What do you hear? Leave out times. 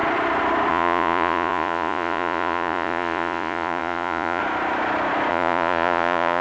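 Hanomag R12 tractor's single-cylinder two-stroke diesel engine running steadily under load.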